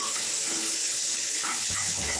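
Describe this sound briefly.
Chopped small onions sizzling in hot oil in a nonstick pan while a spatula stirs them, with a few sharp taps of the spatula against the pan.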